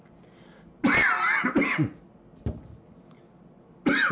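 A man coughing, several coughs in a row: the longest about a second in, quickly followed by a shorter one, then a brief one, and a last cough near the end.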